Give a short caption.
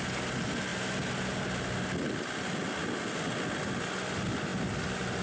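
Kubota compact tractor's diesel engine running steadily, with a slight rise and fall in pitch, as it drives a rear rotary tiller through wet paddy mud.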